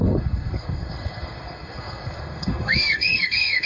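Floodwater sloshing and splashing as horses and a person wade and swim through it. Near the end, a run of about five short, high whistled notes, each rising then falling.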